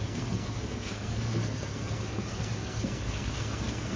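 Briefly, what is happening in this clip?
A 4x4 SUV's engine droning steadily, heard from inside the cabin as it crawls through a shallow rocky creek, with water and tyre noise underneath.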